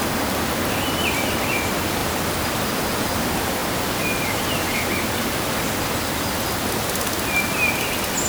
Las Tourasses, Gabre, France - Near Gîte Barané
Birds, wind, water, bee, Zoom H6